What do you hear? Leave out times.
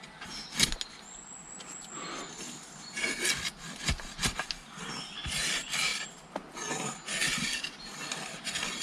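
Repeated irregular rubbing and rasping strokes along the toothed steel blade of a folding pruning saw.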